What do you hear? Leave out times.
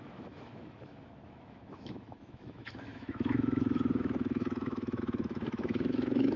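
KTM 500 EXC-F enduro motorcycle's single-cylinder four-stroke engine, revving up and down as the bike is ridden.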